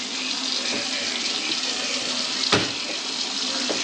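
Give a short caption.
Water running steadily from a tap into a kitchen sink drain.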